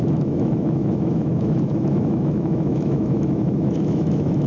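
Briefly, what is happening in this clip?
Steady roar inside the cabin of a Boeing 757-200 in flight: its Pratt & Whitney PW2037 turbofans and the airflow over the fuselage make a deep, even rumble that does not change.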